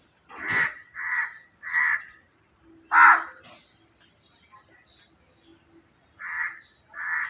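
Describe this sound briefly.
A crow cawing off-screen: about seven short, harsh caws.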